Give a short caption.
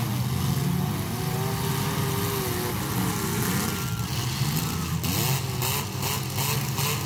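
Several compact demolition-derby cars' engines revving up and down together, with a few crunching collisions of cars ramming each other.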